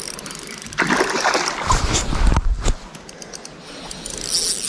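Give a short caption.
Outdoor sound while a hooked char is played and landed on ultralight spinning tackle.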